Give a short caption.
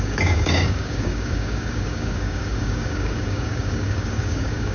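Curry simmering with a steady sizzle in a steel saucepan while taro pieces are tipped in from a ceramic plate and stirred with a wooden spoon. A few sharp knocks and scrapes of spoon and plate against the pot.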